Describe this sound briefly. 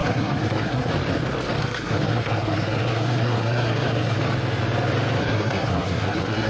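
Honda CB500X's parallel-twin engine running steadily while the bike is ridden, under a constant rush of wind and road noise.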